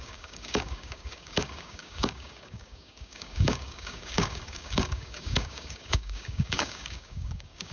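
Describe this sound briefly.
Small axe chopping into a fallen pine log: about twenty sharp blows in uneven runs with short pauses between them. The chopping is a test cut, looking for resin-soaked fatwood inside the wood.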